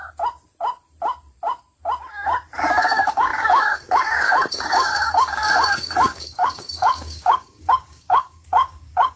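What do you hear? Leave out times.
White-breasted waterhen (ruak-ruak) calling.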